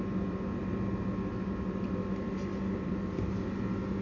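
A steady low mechanical hum, such as a fan or appliance running, with no distinct knocks or clatter.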